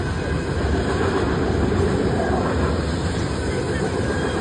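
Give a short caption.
Freight train's cars rolling steadily past: a continuous rumble of wheels on rail, with faint high wheel squeals now and then.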